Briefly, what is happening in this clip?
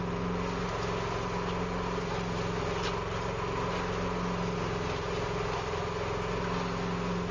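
A small engine running steadily at a constant speed, its steady drone unbroken throughout, with a few faint knocks and scrapes over it.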